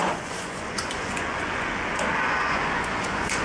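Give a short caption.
Scattered light clicks and taps of fingers handling and pressing small cardstock pieces onto a tabletop, with a few soft paper rustles, over a steady room hiss.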